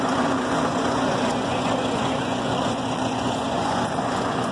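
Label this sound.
fire truck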